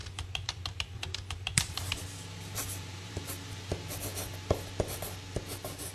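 Marker writing on a whiteboard: faint short squeaks and taps of the pen strokes.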